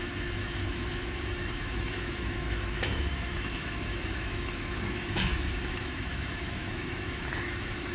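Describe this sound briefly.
Steady background machinery hum with a low tone.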